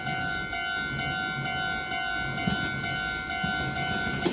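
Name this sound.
level crossing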